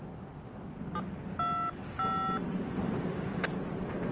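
Two short, steady high beeps a little over half a second apart, over a steady low engine rumble.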